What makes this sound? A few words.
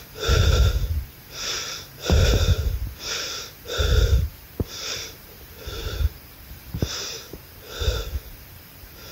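breathing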